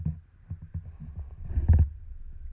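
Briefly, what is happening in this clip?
Muffled low rumbling and irregular bumps from a GoPro camera case being handled and moved just above the water.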